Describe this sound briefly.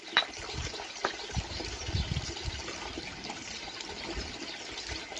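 Knife blade honed on a wet river stone.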